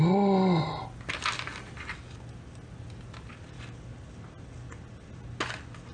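A short hummed "hmm" from a man's voice, its pitch rising then falling, followed by scattered clicks and light rattles of small screws being sorted through in a parts box, with one sharp click about five and a half seconds in.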